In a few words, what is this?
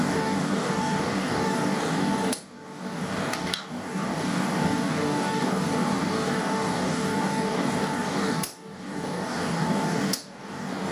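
hammer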